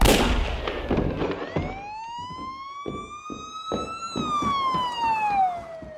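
A loud bang about half a second in, among scattered thumps, then a police siren wail that rises slowly and falls away over several seconds.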